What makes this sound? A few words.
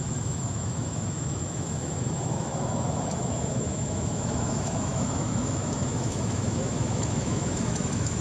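vehicle engine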